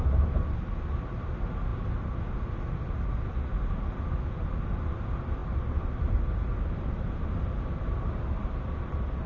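Steady low rumble of road and engine noise inside a moving car's cabin, picked up by a phone's microphone.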